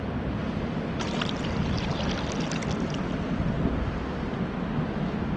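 Kayak paddle strokes: water splashing and dripping off the paddle blade, with a spell of small crackling splashes in the middle, over a steady rush of wind and water on the microphone.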